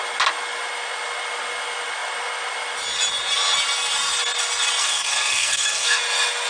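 A large sheet of plywood being pushed across a table saw: two sharp knocks near the start, then a rough, continuous rubbing hiss of the board moving over the table from about two and a half seconds in.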